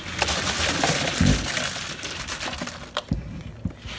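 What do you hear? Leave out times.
Boiled crawfish being poured into a plastic ice chest.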